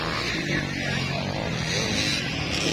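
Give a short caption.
Motocross dirt bike engines revving, the pitch rising and falling as the throttle is worked.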